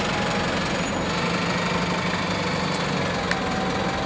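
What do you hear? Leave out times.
Buses and traffic running along a town street, with a bus engine pulling away in rising and falling tones.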